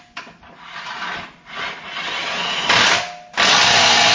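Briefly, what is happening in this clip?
Cordless power tool running a bolt in: a few short bursts.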